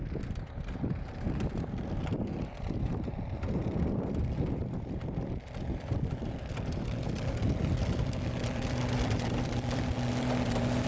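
Engine of a 1968 Bombardier tracked snow plow running as the machine drives closer through deep snow, its steady hum coming through more plainly from about two-thirds of the way in. Wind buffets the microphone throughout.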